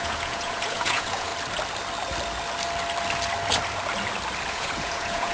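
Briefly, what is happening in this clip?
Shallow river running over stones, a steady loud rushing wash.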